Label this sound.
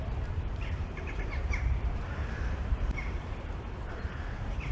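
bird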